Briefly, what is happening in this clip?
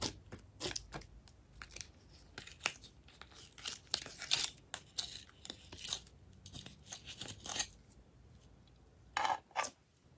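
Glossy slime being peeled out of its containers and handled onto a tray of slime: sticky tearing and crackling with many sharp clicks and pops, in bursts with short pauses.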